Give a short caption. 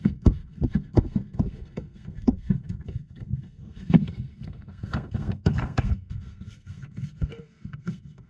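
Plastic waste fittings and a bottle trap being handled and pushed together under a basin: a busy run of clicks, knocks and scraping of hard plastic parts.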